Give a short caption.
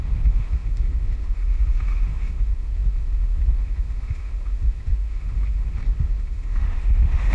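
Wind rumbling on the microphone over the steady rush of river current around a wading angler's legs.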